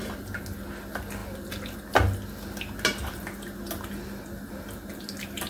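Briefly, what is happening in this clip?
Hands squelching and rubbing a wet spice marinade over a raw whole chicken: faint, wet handling sounds with scattered soft slaps.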